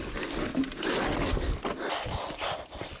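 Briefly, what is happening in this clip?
Mountain bike rattling and knocking over rough cross-country trail, with the rider breathing hard.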